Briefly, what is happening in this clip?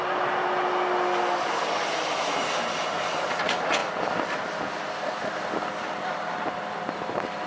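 Aircraft carrier steam catapult during a test.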